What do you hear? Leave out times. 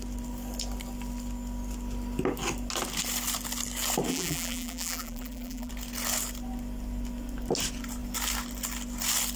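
Eating handling sounds: a plastic bag crinkling and scattered clicks and knocks of a spoon against a mug.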